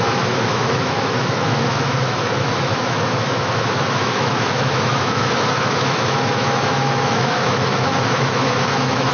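Honeybees buzzing in a steady, even hum: a large cluster and the many bees flying around it, a colony stirred up by being brushed off its comb into a box.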